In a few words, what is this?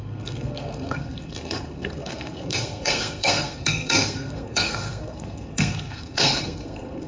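stirring bowl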